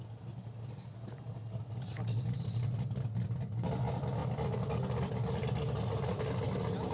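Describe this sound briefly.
Twin-turbo LSX V8 of a drag-race Chevy Silverado running loud and steady.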